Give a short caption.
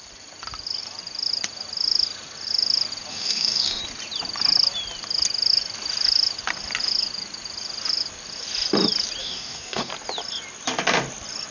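Insects calling in scrub.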